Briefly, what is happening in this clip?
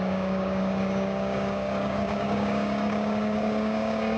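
Diesel pickup of the 3.0 pulling class running at full throttle under load on a pull. The engine's drone climbs slowly in pitch.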